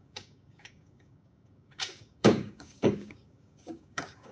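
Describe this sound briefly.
Hands handling the steel upright and handlebar joint of a folding treadmill during assembly: scattered clicks and knocks.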